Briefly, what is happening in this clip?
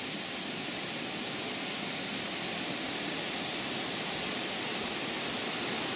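Rushing water of a tiered waterfall cascading into pools: an even, steady rush.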